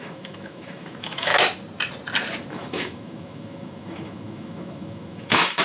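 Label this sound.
air rifle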